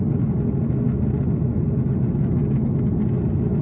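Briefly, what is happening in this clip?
Steady cabin noise of a jet airliner in descent.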